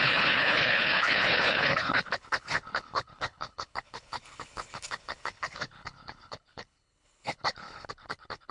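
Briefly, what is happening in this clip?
Badger vocalizing.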